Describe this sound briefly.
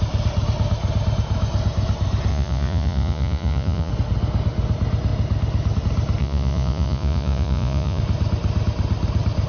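2016 Harley-Davidson FLSTN Softail Deluxe's 1690 cc V-twin engine idling steadily, with an even, low, pulsing exhaust beat.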